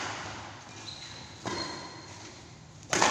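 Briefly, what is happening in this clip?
Badminton rally: rackets striking the shuttlecock in a string of about eight sharp hits at uneven spacing, each trailing off in the echo of a large hall. A few short high squeaks of shoes on the court floor come between the hits.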